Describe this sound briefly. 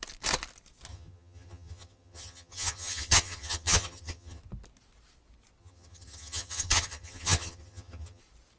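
Foil packs of 2016 Panini Contenders football cards being torn open one after another, with the cards handled and set down on the table.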